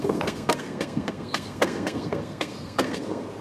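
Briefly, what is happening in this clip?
Mallets knocking interlocking log-house timbers down into place: irregular hard wood-on-wood knocks over the clatter of logs being handled.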